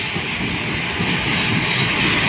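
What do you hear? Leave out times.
WCAM3 dual AC/DC electric locomotive arriving with an express train.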